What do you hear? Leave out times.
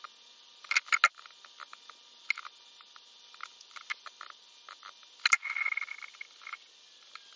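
A cloth rubs over small metal parts of a watchmaker's lathe as the buffing compound is wiped off them. Scattered light clicks and knocks come from the parts being picked up and set down on the metal base plate.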